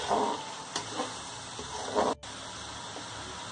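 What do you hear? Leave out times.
Chicken pieces frying in oil in an aluminium pan, a steady sizzle.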